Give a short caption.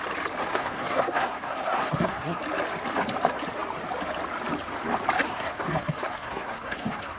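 Sea waves breaking against rocks.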